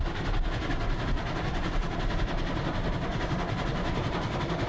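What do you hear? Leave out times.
Union Pacific 844, a 4-8-4 steam locomotive, working upgrade, its exhaust beating in a rapid, even stream of chuffs heard from a car pacing alongside.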